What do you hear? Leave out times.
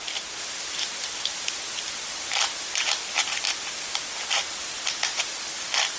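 Plastic 3x3x7 puzzle cuboid being scrambled by hand: scattered sharp clicks as its layers are turned, coming in small clusters with short pauses between.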